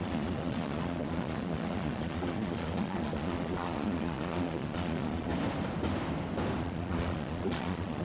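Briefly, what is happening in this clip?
A freight train of covered hopper wagons rolling past slowly. The wheels give a steady rumble, with irregular sharp clicks and knocks as they cross the rail joints.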